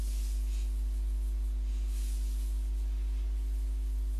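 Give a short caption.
Steady low electrical hum with a faint buzzing tone, unchanging throughout, with a few faint ticks.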